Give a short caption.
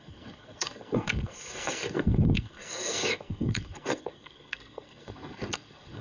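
A person eating close to the microphone: chewing and biting, with frequent short crunchy clicks.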